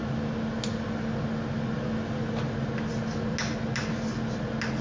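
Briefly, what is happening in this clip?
Steady low room hum with scattered sharp taps: chalk striking a chalkboard as figures are written, and keys pressed on a handheld calculator.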